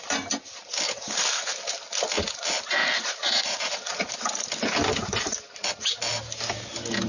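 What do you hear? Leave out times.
Sped-up hand-tool work on a compact tractor.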